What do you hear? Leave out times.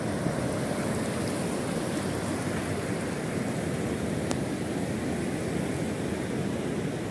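Gentle surf washing up on a sandy beach: a steady, even wash of small waves.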